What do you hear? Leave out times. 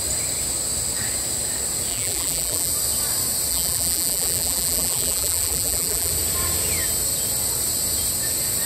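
Steady high-pitched insect chorus in the background, with a low rumble underneath.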